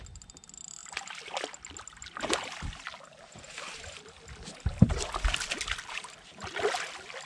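Hooked trout splashing at the water's surface beside the boat in several irregular splashes. The loudest, a thump, comes about four and a half seconds in.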